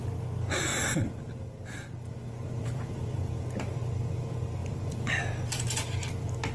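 Tableware sounds at a meal: about a second in, a short loud sound that drops in pitch, then a few sharp clicks of chopsticks, spoon and glass against the plate and table around five and a half seconds in and again near the end.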